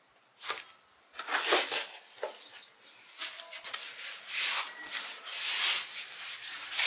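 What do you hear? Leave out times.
Irregular hand-worked scraping and rubbing strokes on a hard surface, one after another at uneven intervals, with a few louder strokes standing out.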